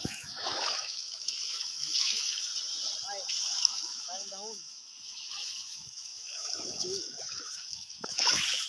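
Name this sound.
water splash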